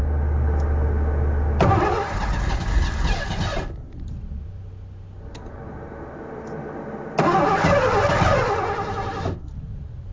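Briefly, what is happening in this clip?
1984 Ford LTD Crown Victoria's V8 running after being primed by hand with gasoline poured into its central fuel injection throttle body. It runs steadily.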